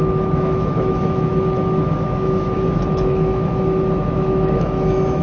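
Cabin noise of an Airbus A320-family jet's engines at takeoff thrust, heard from a window seat over the wing: a steady rush with two steady tones running through it.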